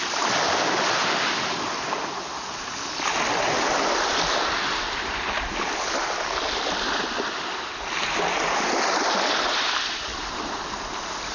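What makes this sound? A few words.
sea waves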